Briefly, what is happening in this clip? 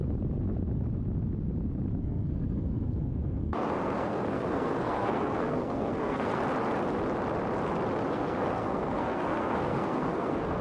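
Steady rush of airflow over the microphone of a camera mounted on a hang glider in flight.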